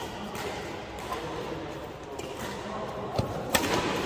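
Badminton play in a large hall: two sharp racket hits on the shuttlecock about three seconds in, the second loudest and ringing briefly, over steady hall noise.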